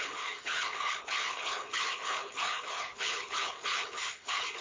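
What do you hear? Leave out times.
A cow being milked by hand.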